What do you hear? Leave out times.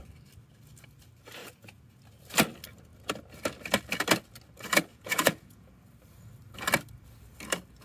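Plastic clicking and clacking from a toy side-loader garbage truck's lift arm being worked by hand to raise and lower a toy bin.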